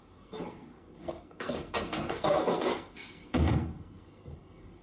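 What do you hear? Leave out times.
Espresso-making gear handled on a wooden counter: scattered clicks and clatters of metal tools.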